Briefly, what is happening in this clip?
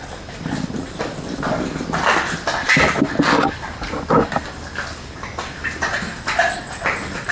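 Kelpie mix dog chewing raw beef tail, a run of wet bites and sharp cracks of bone.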